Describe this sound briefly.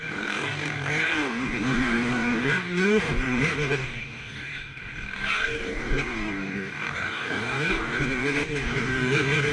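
Motocross dirt bike engine heard from on board the bike, revving up and falling back over and over as the rider accelerates, shifts and rolls off for corners.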